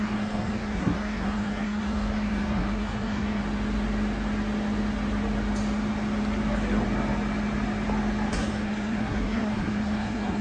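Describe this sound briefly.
Steady mechanical hum of room ventilation, holding one constant low tone over a rushing background, with a few soft knocks.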